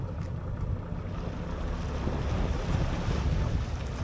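A fishing boat's engine running with a steady low drone, under wind buffeting the microphone and the wash of the sea, which swells about halfway through.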